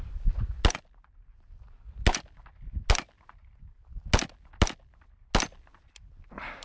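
KE Arms AR9 9mm AR pistol firing six single shots at uneven intervals over about five seconds.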